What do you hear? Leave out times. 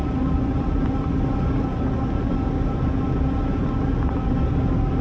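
Electric bike motor whining steadily, its pitch creeping slowly upward through the stretch, over a constant low rumble.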